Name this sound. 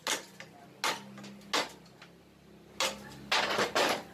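angle grinder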